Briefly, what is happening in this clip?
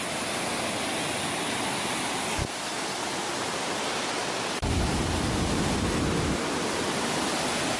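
Aubrey Falls on the Mississagi River: a large waterfall's steady rush of falling, churning water.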